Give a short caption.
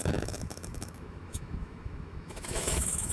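Domestic sewing machine stitching a folded hem edge in short runs, its mechanism clicking.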